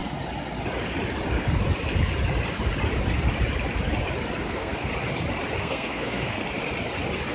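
Steady rush of water pouring down a rock dam spillway. It grows louder with a low, unsteady rumble about a second in.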